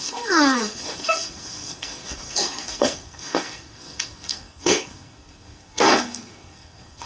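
A dog gives one short whine that falls in pitch, about half a second in. Scattered clicks and knocks follow, the loudest a sharp knock about five and a half seconds in.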